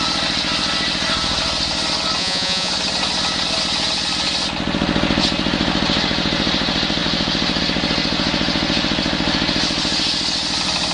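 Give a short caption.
Horizontal single-cylinder diesel engine running steadily and driving a table circular saw whose blade rips lengthwise through a coconut-wood log.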